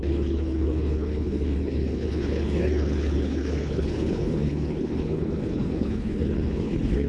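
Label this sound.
truck engine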